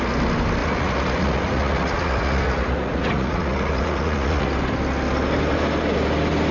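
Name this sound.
tractor engine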